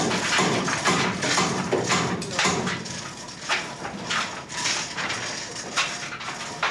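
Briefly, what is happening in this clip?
Busy clatter of many knocks and bangs over a steady loud noise.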